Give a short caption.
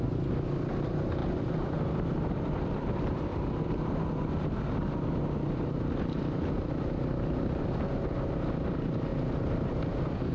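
Honda Foreman 520 ATV's single-cylinder engine running steadily as the quad rides along a dirt trail.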